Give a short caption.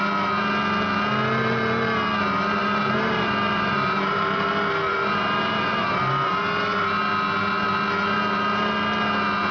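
DJI Phantom quadcopter's motors and propellers running in flight, heard up close from the camera it carries: a steady whine of several tones that wavers slightly in pitch as the rotor speeds shift.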